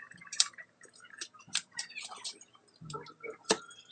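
Long digging bar being driven into wet, muddy soil at the bottom of a pit: faint scattered clicks and scrapes, with a few sharper knocks.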